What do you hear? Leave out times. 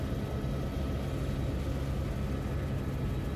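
Helicopter in flight heard from inside the cabin: a loud, steady low drone of rotor and engine, with a thin, steady high whine above it.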